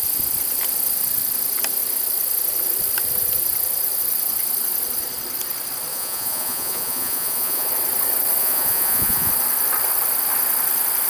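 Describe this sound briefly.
Crickets and other insects chirring steadily.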